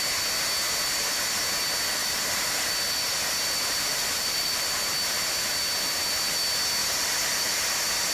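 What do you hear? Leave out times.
Rolls-Royce Conway turbofan engines of a Handley Page Victor K2 running on the ground: a loud, steady rush of jet noise with a constant high compressor whine over it.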